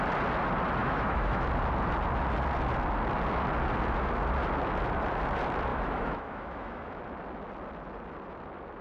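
Clustered rocket engines firing at liftoff: a loud, steady rush of exhaust noise with a deep rumble beneath. About six seconds in it drops suddenly to a quieter, duller rumble, as heard from far off.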